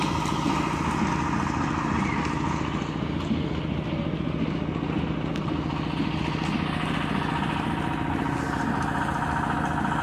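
Small tractor's engine idling steadily close by, an even low hum that holds through the whole stretch.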